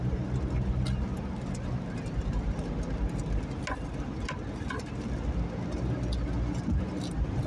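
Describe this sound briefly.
Car cabin noise while driving on a wet road: a steady low rumble of engine and tyres, with scattered sharp ticks at irregular intervals.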